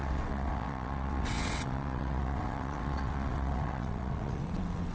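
Mobile crane's diesel engine running steadily as it hoists a steel electric pole, with a short hiss about one and a half seconds in.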